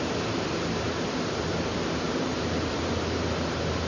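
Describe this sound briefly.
Steady low rumble and hiss of railway station background noise while an electric train pulls away into the distance.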